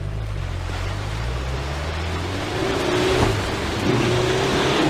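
Toyota Hilux pickup's engine revving under load as it climbs a steep, muddy bank, with the rushing noise of its tyres churning through mud. The engine note rises and is loudest about three to five seconds in.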